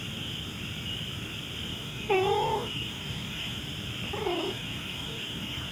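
A domestic cat meows twice: a short, louder meow a little over two seconds in, then a fainter, falling one about two seconds later. A steady chirring of night insects runs underneath.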